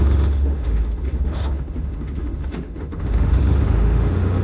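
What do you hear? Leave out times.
IHC 633 tractor's three-cylinder, three-litre diesel engine driving.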